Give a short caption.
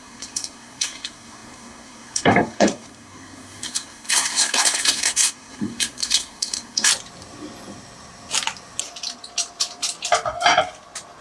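Parchment paper crinkling and rustling in bursts as it is handled around damp rice flour in a pot.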